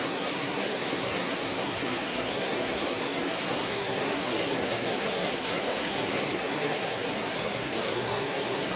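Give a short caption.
Steady rush of a mountain river cascading over waterfalls in a gorge, running with a high flow of water.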